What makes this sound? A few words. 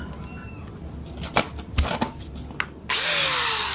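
angle grinder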